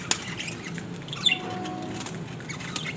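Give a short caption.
Domestic pigeons feeding at a grain tray: scattered wing flaps and pecking, with short bird chirps throughout.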